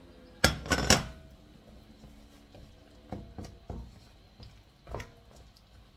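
Kitchen clatter at a large stainless steel wok: a burst of about three sharp, loud clanks about half a second in, then a few lighter knocks as a wooden spoon stirs the stew in the pan.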